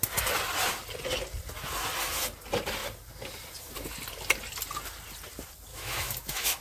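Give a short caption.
Wet plaster being worked onto a concrete-block wall with a trowel and float.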